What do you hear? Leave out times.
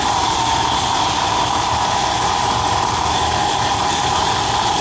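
Corded electric pet clippers running with a steady buzz, shaving through a Persian cat's long fur.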